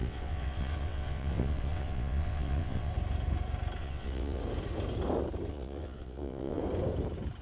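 Bobcat E35 compact excavator's diesel engine running steadily under heavy wind buffeting on the microphone, with gusts swelling about four and a half and six and a half seconds in.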